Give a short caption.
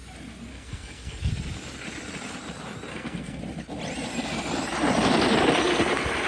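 Traxxas E-Revo 2.0 electric RC monster truck driving on icy snow, its motor whining up and down in pitch with the throttle while the tires scrabble over the icy crust.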